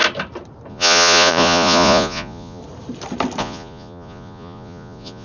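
A power tool runs for about a second and a half, backing out an 18 mm bolt on the transmission skid bar, loudest at the start. Short metallic clicks come before and after it.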